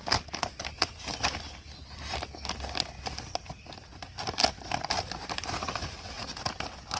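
Scissors snipping through an empty woven plastic cement sack, a run of irregular sharp cutting clicks with the stiff sack crinkling as it is turned and cut around.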